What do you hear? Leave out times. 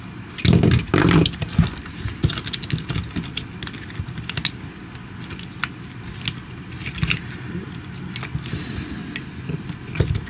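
Small plastic and metal parts of a GHD Platinum hair straightener being handled and pressed together: scattered light clicks and rattles.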